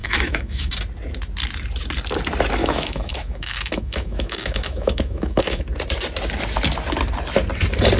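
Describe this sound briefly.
Handling noise from a bag strap being fitted to a small crossbody pouch: rustling and crinkling, with scattered sharp clicks as the strap's metal clip hooks are worked onto the bag.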